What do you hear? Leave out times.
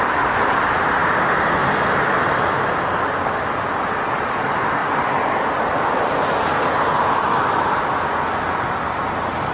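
Jet airliner engines.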